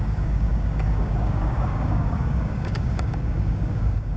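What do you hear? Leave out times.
Diesel switcher locomotive's engine running steadily as it creeps forward pulling a string of gondolas.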